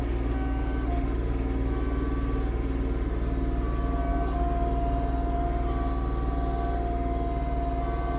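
Yanmar YT235 tractor's diesel engine running steadily, with a high whine that comes and goes several times.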